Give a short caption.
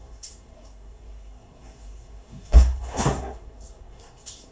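A door being opened and shut.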